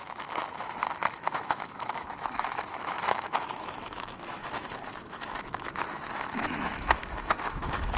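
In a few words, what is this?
plastic wrapper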